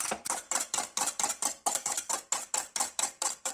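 Wire balloon whisk beating two egg whites by hand in a stainless steel bowl, an even run of quick strokes about five a second, as the whites are whipped toward a soft stage.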